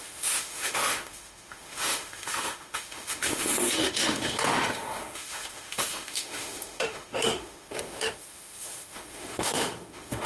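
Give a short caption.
Irregular metal clinks and knocks from small steel parts and a collet nut being handled and set down at a metal lathe's chuck while the lathe is stopped.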